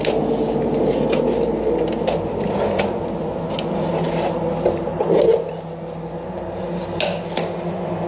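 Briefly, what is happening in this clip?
Hoof knife paring and scraping a Shire horse's hoof: a run of short, crisp cuts and scrapes at an uneven pace.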